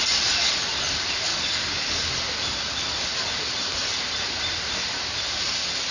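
A few sharp metal clicks from a coconut-tree climbing frame being stepped down the trunk, about half a second to half a second in, then steady outdoor background hiss.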